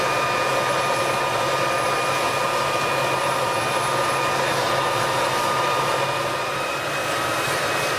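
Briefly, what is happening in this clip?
Tractor engine running.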